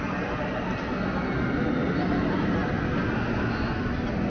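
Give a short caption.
Busy crowd ambience: indistinct voices of many people over a steady low rumble.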